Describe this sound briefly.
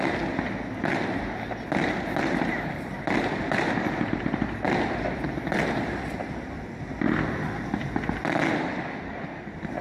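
Aerial firework shells bursting one after another.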